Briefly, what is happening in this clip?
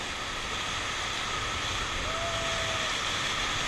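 Whitewater rapids on the Ganges rushing around an inflatable raft, a steady roar of turbulent water mixed with wind buffeting the microphone.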